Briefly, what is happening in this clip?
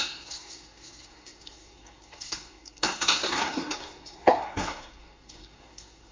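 Metal cutlery clattering as a kitchen utensil drawer is rummaged through.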